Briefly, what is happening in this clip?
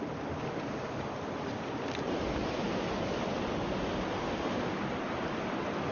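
Steady rushing of river water over a small rapid, heard close by from a canoe, with a few faint taps.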